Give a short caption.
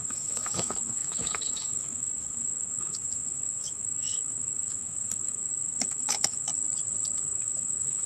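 Insects droning with one steady high-pitched tone, with scattered light clicks and rustles.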